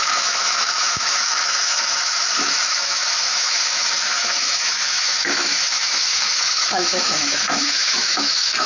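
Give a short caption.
Raw chicken pieces sizzling steadily in hot oil in a kadai with green chillies and curry leaves.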